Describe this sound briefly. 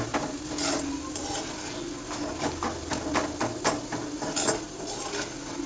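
A metal spoon stirring and scraping a thick sponge gourd and onion-tomato masala mixture in a steel kadhai, with irregular clicks of the spoon against the pan. A soft sizzle comes from the pan on the gas flame, and a faint steady hum runs underneath.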